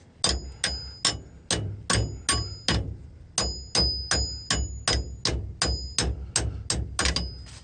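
A tool repeatedly taps a seized brass gate valve's handwheel, metal on metal, a little over two sharp ringing clanks a second with a short pause about three seconds in. The tapping frees the stuck valve so that it can be turned to shut off the water.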